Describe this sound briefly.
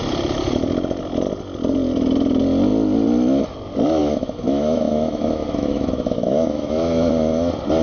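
Two-stroke engine of a 2019 Beta Xtrainer dirt bike being ridden, its pitch rising and falling with the throttle and dropping briefly many times as the throttle is rolled off.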